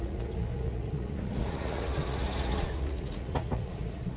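Fabric rustling as a length of sewn cloth is pulled through and away from a domestic sewing machine, the rustle loudest in the middle, with a few sharp clicks afterwards. A steady low mechanical hum runs underneath.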